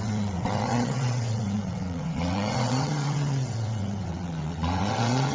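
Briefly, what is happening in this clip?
Ford Ranger 2.2-litre four-cylinder turbodiesel with a downpipe and straight-pipe exhaust, revved again and again while parked.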